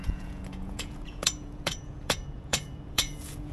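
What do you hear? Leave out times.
Rubber mallet driving a stake at the foot of a pop-up canopy leg.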